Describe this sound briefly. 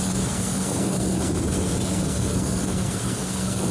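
Pontoon boat's outboard motor running under way.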